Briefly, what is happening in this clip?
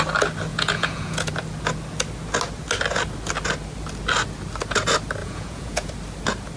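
Small craft scissors snipping cardstock, trimming the overhang off the folded corners of a paper box lid: an irregular run of short, sharp snips and clicks.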